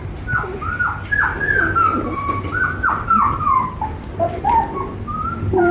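Australian Shepherd puppy whining: a string of short high whines, each dropping in pitch, then one longer falling yowl near the end.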